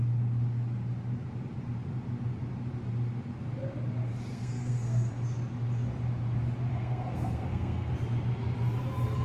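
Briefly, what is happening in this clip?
Shenzhen Metro Line 1 train, built by CNR Changchun, pulling out of an underground station. Its traction motors give a whine that rises in pitch as it accelerates, over the rumble of its wheels on the track and a steady low hum.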